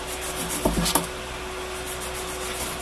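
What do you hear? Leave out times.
Light handling sounds as tomato slices are taken from a plastic tub and laid on an open sandwich: a few soft taps and clicks.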